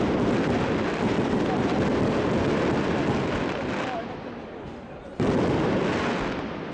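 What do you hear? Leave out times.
Moschetteria fireworks barrage: a dense, rapid-fire string of bangs and crackles.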